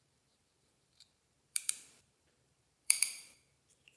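Three pairs of sharp clicks with a brief bright ring, about a second and a half apart, from a metal spatula and a plastic eyeshadow compact being handled.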